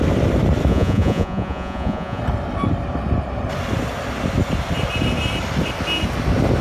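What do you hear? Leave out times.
Caterpillar E120B hydraulic excavator's diesel engine running steadily as it digs and swings soil, a continuous low machine rumble.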